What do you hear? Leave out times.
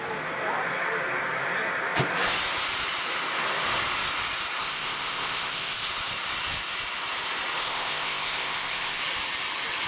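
Steam locomotive venting steam.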